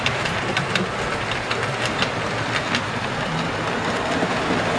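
Model railway locomotive and its train running along the track: a steady small-motor whir under an irregular patter of light clicks as the wheels pass over rail joints and points.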